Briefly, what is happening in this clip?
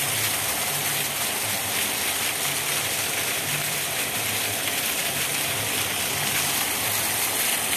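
Fountain water jets pouring and splashing into a stone basin.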